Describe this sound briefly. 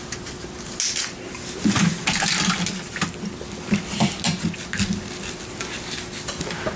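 Snow crab legs being cracked and picked by hand: irregular crackling snaps of shell and wet squishing clicks as the meat is pulled out, over a faint steady hum.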